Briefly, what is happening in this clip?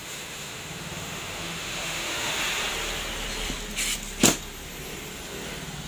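Cordless driver's motor whirring in bursts as it drives screws into a plastic power-tool housing.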